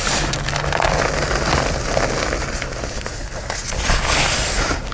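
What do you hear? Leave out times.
Fingers pressing and squeezing into a heap of powdery gym chalk, making soft, irregular crunches and crackles.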